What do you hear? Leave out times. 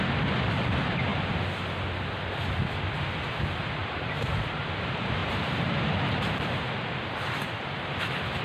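Dry fallen leaves crackling and rustling as a dog noses at a shot spotted dove among them.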